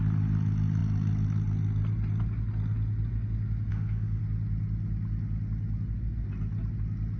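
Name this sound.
excavator engine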